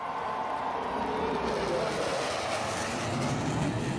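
Loud, steady jet noise from a four-plane military formation flyover, with a cheering stadium crowd mixed in.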